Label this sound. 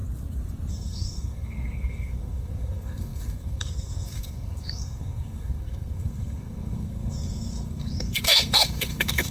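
bird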